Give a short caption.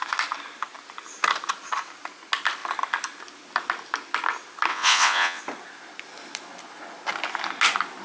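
Stiff clear plastic blister packaging being handled and pried open by fingers.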